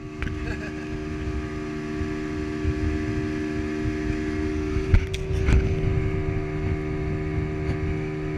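Outboard motor running steadily at cruising speed, driving a longboat along. Two sharp knocks come a little past halfway.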